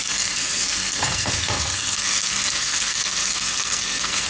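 Panko-breaded meat cutlets sizzling steadily in hot olive oil in a skillet, just laid into the pan. A short clatter sounds a little over a second in.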